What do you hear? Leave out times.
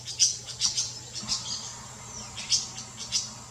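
A flock of golden-winged parakeets (Brotogeris chrysoptera) chattering.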